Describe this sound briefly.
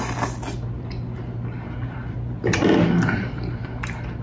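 Close-miked eating sounds: a person slurping and chewing seafood dressed with aguachile sauce.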